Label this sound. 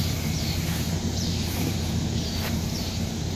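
bird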